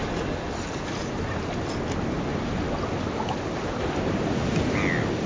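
Steady rushing noise of ocean surf and wind, with a couple of faint short chirps.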